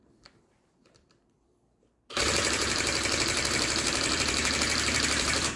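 Impact wrench hammering rapidly for about three and a half seconds, starting about two seconds in and stopping abruptly, as it drives a nut onto a bolt held in the jaws of an adjustable wrench.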